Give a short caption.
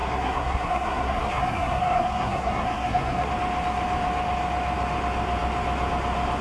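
Caterpillar diesel of a Ford L8000 derrick digger running steadily under hydraulic load, with a high steady whine from the hydraulics as the boom and auger are moved.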